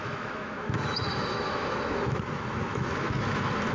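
Basketball bouncing on a gym court floor, a few separate thumps with the loudest about halfway through. Short high squeaks of basketball shoes on the court come about a second in and again near the end, over the steady din of the hall.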